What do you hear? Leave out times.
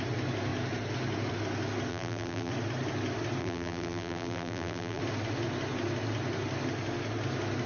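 GMC CCKW truck's 270 cubic-inch straight-six petrol engine idling steadily, with an even hum at one constant speed.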